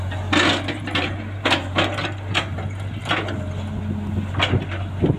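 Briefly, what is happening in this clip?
Caterpillar E70B excavator's diesel engine running steadily as the machine digs in mud, with frequent sharp knocks and clanks from the working machine.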